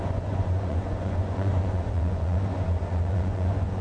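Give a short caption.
1986 Ford F-150's fuel-injected 302 V8 idling steadily, heard from inside the cab, still cold after a cold start in the low 20s °F; the owner finds its cold idle rough.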